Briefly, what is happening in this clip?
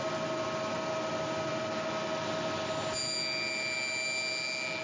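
Table saw running with a steady whine as its blade cuts a spline slot through the corner of a small wooden box held in a miter-gauge jig.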